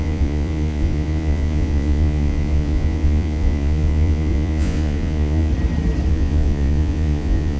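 Steady low rumble of an indoor shooting range's ventilation system, with a faint high whine that fades out about halfway through.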